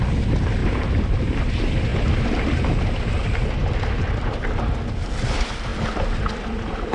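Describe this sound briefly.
Wind buffeting the microphone of a camera on a moving mountain bike, a steady low rumble with a few knocks from the trail.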